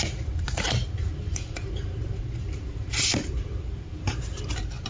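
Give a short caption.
Trading cards flipped through by hand, each card slid off the front of the stack and tucked behind: faint scattered clicks and swishes of card stock.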